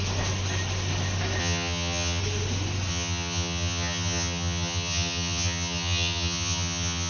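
Steady workshop machinery noise: a constant low electrical hum under an even hiss, with no distinct knocks or strikes.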